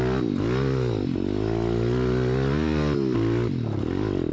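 Pit bike's small single-cylinder four-stroke engine running under throttle on a rough trail. The revs rise and fall several times as the rider works the throttle, with a short drop a little past three seconds in.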